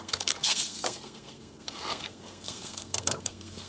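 Paper pages of a coloring book turned and smoothed flat by hand: a series of short rustles and slides of paper, with a quieter stretch in the middle.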